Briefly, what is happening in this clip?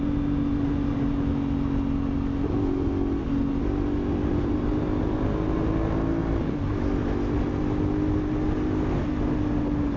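CFMoto 450SR parallel-twin engine running under way on a ride.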